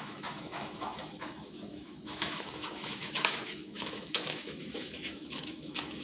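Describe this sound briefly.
Scissors snipping through a sheet of paper, a run of short snips with paper rustling.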